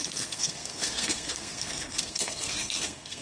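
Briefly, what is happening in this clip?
Ferrets scampering and scrabbling through dry leaves and gravel.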